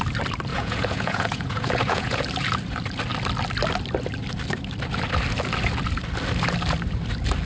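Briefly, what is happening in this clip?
Dry gray sand chunk crumbled by hand, its grains pouring and trickling down into a tub with many small crisp crunches.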